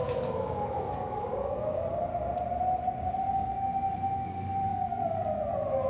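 A single sustained tone in the drama's background score. It glides slowly down, climbs back up and holds steady, then slides down again near the end.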